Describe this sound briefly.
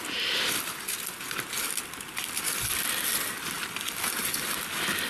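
Grass and dry stems rustling and crackling in irregular spells as they are brushed past and pushed aside by hand.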